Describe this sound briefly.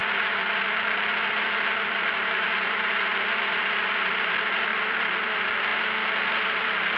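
Drone's electric motors and propellers whirring steadily, heard close from the camera on board, a loud mix of several held tones and hiss.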